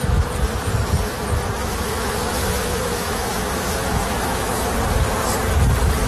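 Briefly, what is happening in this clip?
Honeybees buzzing around an open hive, a steady hum.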